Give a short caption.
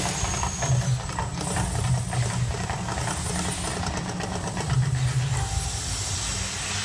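Mirage volcano eruption show: a loud, continuous deep rumble that swells and eases, with hissing surges several times as the fire effects flare.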